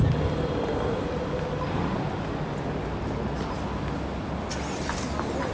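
Steady city street traffic noise with a car moving slowly close by, plus footsteps on the pavement and a few light clicks about five seconds in.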